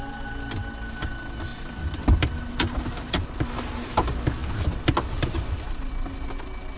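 Renault car being brought to a stop: a steady low rumble from the car, with a run of clicks and knocks, the loudest a thump about two seconds in.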